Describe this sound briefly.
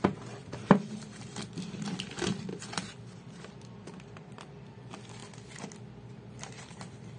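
Plastic shrink wrap on a boxed card game crinkling and crackling as hands handle it and pull it off. The crackles are irregular.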